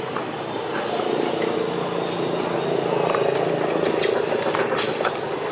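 Monkey making a low, drawn-out call that builds and fades over a few seconds, with a few sharp high sounds near the end, over a steady insect drone.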